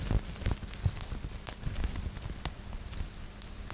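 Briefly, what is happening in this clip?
Bubble wrap popped by hand, one bubble at a time.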